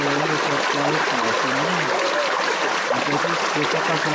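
Shallow forest stream running and trickling over rocks, a steady splashing rush, with a person's voice talking at times over it.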